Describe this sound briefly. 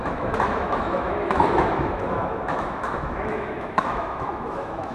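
Badminton rackets striking shuttlecocks in rallies on several courts: a run of sharp clicks at irregular intervals, ringing in a large hall.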